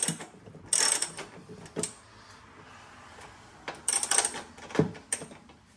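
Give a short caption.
Hand ratchet with a T40 Torx socket clicking through repeated short back-and-forth strokes as it drives bed anchor-point screws, with a couple of brief pauses between runs.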